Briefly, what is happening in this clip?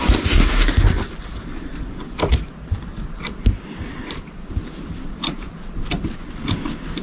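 Small curved embroidery scissors snipping loose threads on a hooped quilt block, with fabric and stabilizer being handled: scattered, irregular sharp clicks and several longer spells of rustling.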